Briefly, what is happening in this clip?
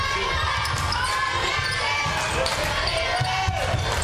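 Live basketball play in a large sports hall: the ball bouncing on the wooden court, sneakers squeaking and players calling out.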